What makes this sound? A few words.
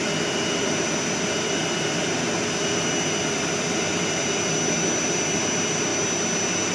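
vacuum cleaner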